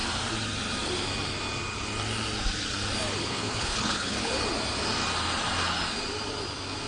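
Xiaomi Vacuum Cleaner G10 cordless stick vacuum running steadily with its upholstery brush head, vacuuming a fabric sofa. A brief bump about two and a half seconds in.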